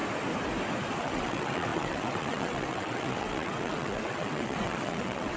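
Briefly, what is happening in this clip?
Steady rushing of a muddy mountain river running fast in rapids over boulders.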